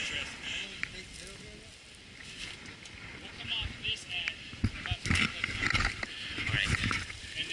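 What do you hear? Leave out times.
Indistinct low talk mixed with mountain-bike handling noises: scattered clicks and knocks.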